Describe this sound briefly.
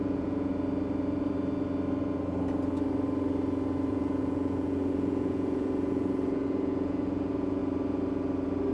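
Kubota M4D-071 tractor's diesel engine running steadily under pulling load.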